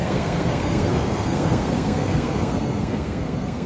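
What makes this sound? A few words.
ocean waves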